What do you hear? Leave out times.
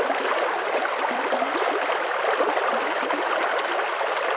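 Shallow stream running over rocks, a steady rush and splash of water.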